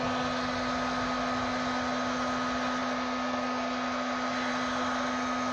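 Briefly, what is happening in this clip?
Hot air gun running steadily, a loud even rush of air with a steady hum and faint whine, blowing onto bumper plastic to soften it for welding.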